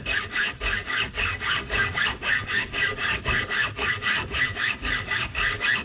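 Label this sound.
hacksaw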